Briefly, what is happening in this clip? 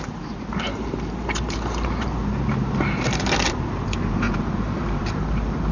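A man chewing a mouthful of battered fish with his mouth closed: scattered small wet mouth clicks and smacks.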